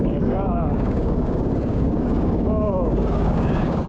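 Military helicopter running close by: a loud, steady rotor and turbine rumble. Short shouted voices cut through it about half a second in and again near three seconds in.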